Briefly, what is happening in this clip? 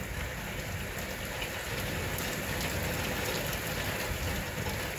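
Steady rain falling, with scattered faint ticks of drops striking a surface.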